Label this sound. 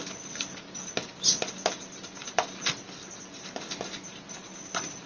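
spoon and bowl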